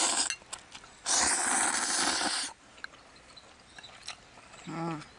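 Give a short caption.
Instant ramen noodles slurped off chopsticks in several short pulls.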